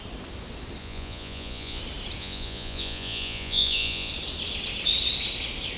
Unnamed Road, Šempas, Slovenia - Trnovo forest - Krnica Lokve
Birds singing in the forest.
Recorded with Sounddevices MixPre3 II and LOM Uši Pro.